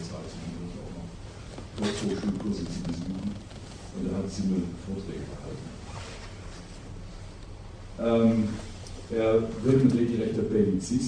Mohrenstr., gsg, Simmel - Mohrenstr., gsg, Simmel, 7